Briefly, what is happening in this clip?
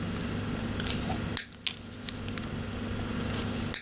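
Side cutters snipping a thin white plastic tube into short tags.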